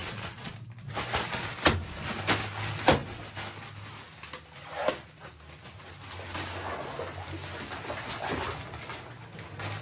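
A plastic bag of ice being handled: a few sharp knocks and rustles, with a steady low hum underneath.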